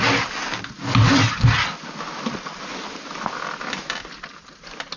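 Paper pages of a wall calendar rustling and flapping as they are lifted and turned, with a few light taps.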